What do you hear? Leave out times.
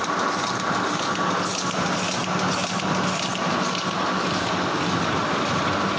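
Heidelberg GTO sheet-fed offset press running at speed.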